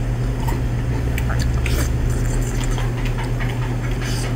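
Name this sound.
spoon and bowl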